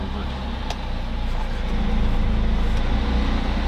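A car engine running at low revs while the car reverses, heard from inside the cabin, growing a little louder about halfway through.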